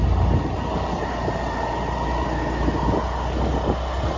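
Motor scooter riding along a rough, potholed dirt road, its engine running steadily under a low rumble. Irregular small knocks and rattles come from the bumpy surface.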